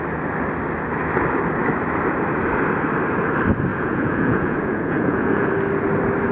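Strong wind rushing steadily over the microphone, with a faint steady tone for about two seconds near the end.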